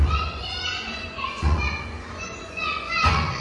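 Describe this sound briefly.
Children's voices shouting and calling as they play.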